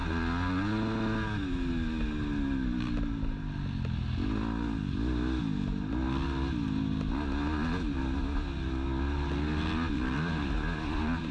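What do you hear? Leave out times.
Yamaha YZ250F's 250 cc four-stroke single-cylinder motocross engine heard from on board, its revs climbing and dropping again and again under throttle and gear changes. Occasional short knocks and clatter come through as the bike rides the rough track.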